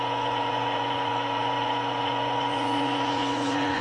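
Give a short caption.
Chugger brewing pump running steadily, whirlpooling water in a stainless steel brew pot: a constant hum of several steady tones over the rush of the swirling water. The pump's vibration is carried into the half-full pot, which acts a little like a bell.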